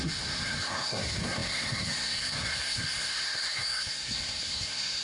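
A walk-behind tractor's small engine, driving the milking system's vacuum pump, cuts out right at the start; a steady hiss with a faint, slowly falling whine carries on as the vacuum pump shuts down.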